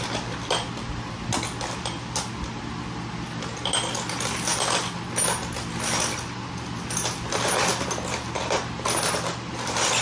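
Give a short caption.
Metal hand tools clinking and clattering as they are picked up and handled, in irregular sharp clicks. A fan hums steadily underneath.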